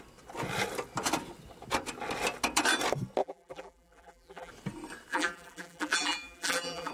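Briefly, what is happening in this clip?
Irregular metal clinks, knocks and scrapes of hand tools and parts as the drive shaft and clutch assembly of a 1964 Cub Cadet 122 garden tractor is worked loose.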